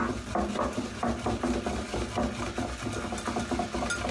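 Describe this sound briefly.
Shaving brush whisked around a bowl, working up a thick shaving-soap lather.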